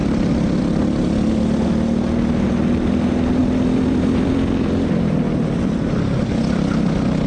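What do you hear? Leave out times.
Cadet racing kart's engine at high revs, heard onboard.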